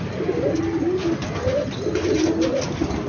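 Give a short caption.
Domestic pigeons cooing in a flock.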